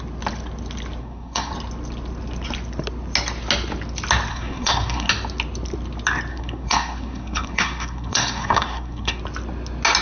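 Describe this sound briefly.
Metal spoon clinking irregularly against a bowl while raw chicken drumettes are stirred through their marinade.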